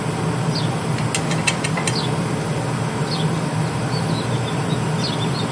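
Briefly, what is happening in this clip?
Sparse metal clinks and taps of steel tools against a steel plate on a forklift fork carriage.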